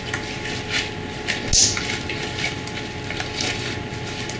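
Fluffy slime being kneaded and stretched by hand, with faint soft squishing, and one sharp click a little under two seconds in.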